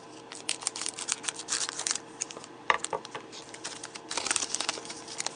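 Foil trading-card booster pack being crinkled and torn open by hand, in two spells of sharp crackling: one about half a second in and another near the end.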